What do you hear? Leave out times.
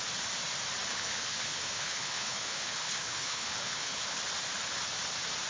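Waterfall pouring steadily over rock ledges into a shallow pool: a constant, even rush of water, heaviest in its hissing upper range.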